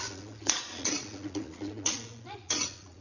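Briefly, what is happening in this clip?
A steel spoon scrapes and knocks against a steel wok while stir-frying pumpkin shoots and garlic: about five sharp scraping strokes, irregularly spaced, over a low steady hum.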